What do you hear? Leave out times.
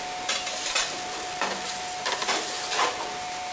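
Light clinks and taps of crockery being set down and handled on a steel kitchen counter, about six short knocks spread irregularly, over a faint steady hum.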